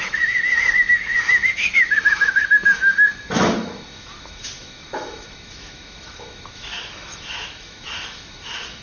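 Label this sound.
canary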